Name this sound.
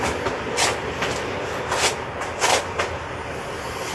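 footsteps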